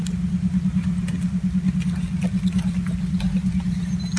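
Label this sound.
engine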